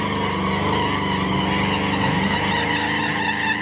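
A car doing a burnout: its engine held at high revs while the spinning tyres squeal steadily, with the revs briefly dipping and climbing back a couple of times.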